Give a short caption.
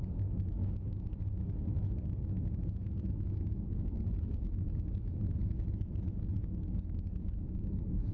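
Car driving on a snow-covered road, heard from inside the cabin: a steady low rumble of engine and tyres.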